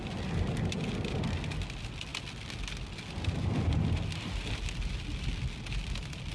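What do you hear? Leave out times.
Car driving on a wet road, heard from inside the cabin: a steady low road rumble with a hiss of tyres on wet pavement and scattered light ticks of rain on the windshield.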